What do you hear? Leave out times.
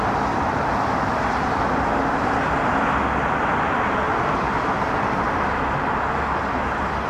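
Highway traffic: a steady, continuous rush of tyres and engines from cars on a multi-lane road, with a low rumble underneath.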